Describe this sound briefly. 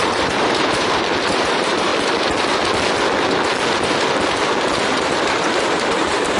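Fireworks display: a dense, continuous crackling and popping from many shells bursting at once, with no let-up.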